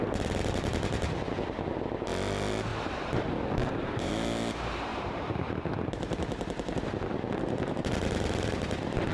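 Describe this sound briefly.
Heavy automatic gunfire, dense and continuous.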